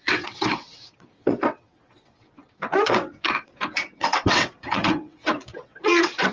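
Handling at an espresso machine, with one sharp knock about halfway through, mixed with soft, indistinct speech.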